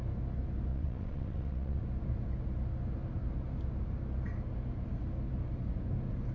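Steady low hum of a car idling, heard from inside the cabin, with a couple of faint light clicks about three and a half and four and a half seconds in.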